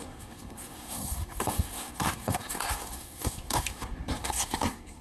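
Phone-accessory packaging handled by hand: cardboard boxes and a plastic-bagged case crinkling and tapping on a wooden desk, a string of sharp taps and knocks with the loudest near the end.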